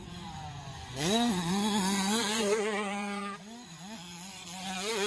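Small two-stroke youth motocross bike accelerating hard. About half a second in, the engine revs up sharply and gets much louder, holding a high steady pitch. Past the middle it drops away and comes back in a few short rises and falls as the rider works the throttle and gears, then holds high again.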